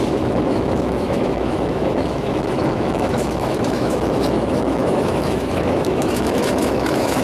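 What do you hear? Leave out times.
Argo Parahyangan passenger train running at speed, heard from inside the carriage: a steady rumble of wheels on rail with a sharper click now and then.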